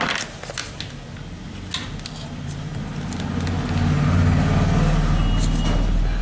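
A few small clicks and rustles as analog multimeter test leads are handled and held to a clothes iron's cord pins. Then a low rumble swells up from about two and a half seconds in and fades near the end.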